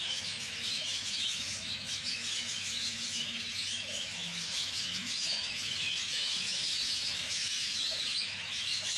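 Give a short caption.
Budgerigars chirping and chattering without pause, a dense twittering of many short high calls, over a faint steady low hum.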